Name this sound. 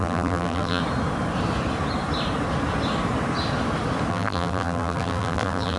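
bird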